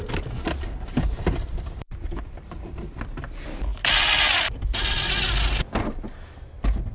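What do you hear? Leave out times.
Plastic dash and console trim panels of a Toyota Camry clicking and knocking as they are handled and snapped into place.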